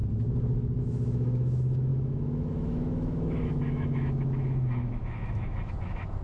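Nissan pickup truck's engine heard from inside the cab as it pulls away and accelerates: a steady engine note that rises a little in pitch, then eases off about four and a half seconds in.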